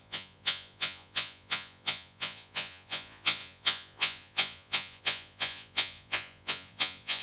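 Hammer driving a metal curtain rod into the ground as a plant support: about twenty sharp, evenly spaced blows, roughly three a second, stopping about seven seconds in.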